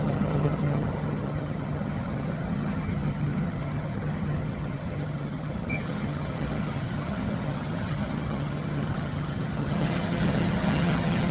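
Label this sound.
background noise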